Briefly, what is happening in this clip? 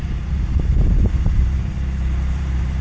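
John Deere 2140 tractor's diesel engine working steadily under load, pulling a plough.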